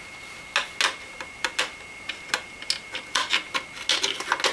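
Irregular light clicks and taps of a CPU cooler backplate and its mounting bolts being handled and fitted against the back of a motherboard, starting about a second in.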